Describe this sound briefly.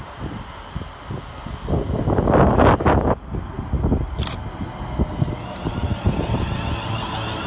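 West Midlands Railway Class 350 Desiro electric multiple unit arriving and running past along the platform: wheels rolling on the rails.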